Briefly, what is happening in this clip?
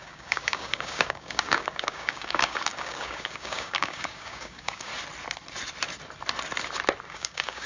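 A sheet of brown paper crumpled and squeezed into a ball by gloved hands: dense, irregular crackling with frequent sharp, louder crinkles throughout.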